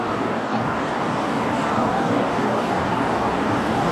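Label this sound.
subway train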